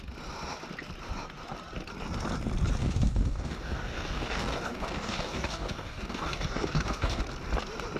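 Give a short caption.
Mountain bike descending a dirt singletrack at speed: tyres running over dirt, roots and rocks, with the bike rattling and knocking over the bumps and wind on the microphone.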